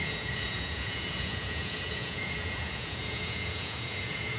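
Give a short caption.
Double-stack intermodal freight train of well cars rolling through a sharp curve, its wheel flanges squealing in several steady high tones over the low rumble of the cars.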